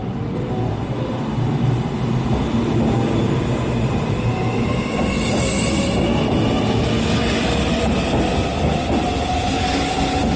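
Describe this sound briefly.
Kintetsu 80000 series Hinotori limited express pulling out past the platform.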